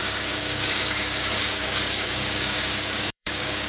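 Thin beef slices sizzling in hot oil with fried onions, a steady hiss as the meat is seared. The sound cuts out for an instant a little after three seconds.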